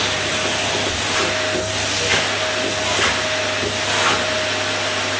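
Canister vacuum cleaner running steadily with a constant motor whine. Its suction sound swells briefly about once a second as the nozzle is worked over the sofa cushions.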